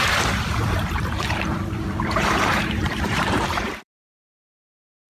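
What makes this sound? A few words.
lake waves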